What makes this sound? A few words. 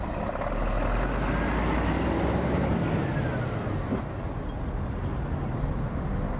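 truck engine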